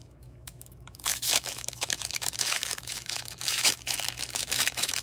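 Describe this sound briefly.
Foil trading-card pack wrapper (2021 Panini Mosaic NFL) being torn open and crinkled by gloved hands.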